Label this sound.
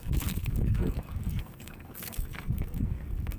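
waves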